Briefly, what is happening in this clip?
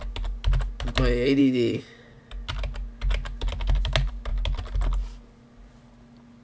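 Fast typing on a computer keyboard.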